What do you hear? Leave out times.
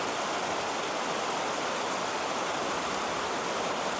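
Shallow rocky river rushing over boulders in small rapids: a steady wash of water.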